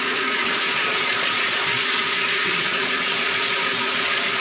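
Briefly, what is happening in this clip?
Electric drain-cleaning machine running steadily, its motor spinning the coiled steel spring cable fed into a blocked toilet drain to clear the clog.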